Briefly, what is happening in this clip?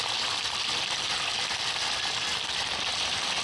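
Whole pressure-cooked duck sizzling in hot oil in a wok as it is fried.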